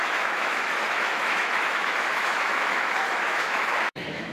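Audience applauding steadily, cut off abruptly about four seconds in, after which only quieter room sound remains.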